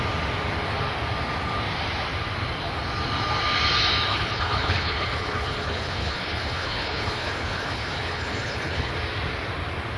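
Airliner's engines running, with a steady whine, the sound swelling to its loudest about four seconds in and then easing.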